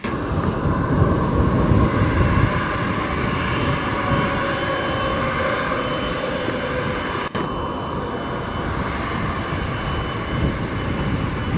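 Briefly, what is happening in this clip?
Aircraft engines running on an airfield: a Cessna 208 Caravan's single turboprop as it taxis and rolls, with a whine that rises early and another that falls later.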